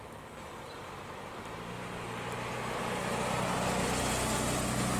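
Porsche 996 Turbo's twin-turbocharged flat-six driving past at low speed, its engine note growing steadily louder as the car approaches and passes close by.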